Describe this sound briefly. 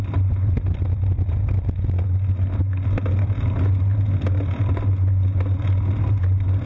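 Loud, steady low rumble of wind and road vibration picked up by a GoPro action camera in its housing on a moving bicycle's seat post, with small knocks as the tyres roll over the concrete path's joints.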